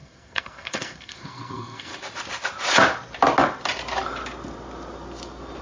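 VHS tape being handled: scattered light clicks and taps, then a few sharper knocks of the plastic cassette about two and a half seconds in as it is slid out of its sleeve.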